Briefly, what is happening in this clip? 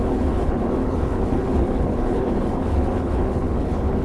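Several front-loading washing machines running at once, their drums and motors layered into one loud, steady, low hum with a few steady tones above it.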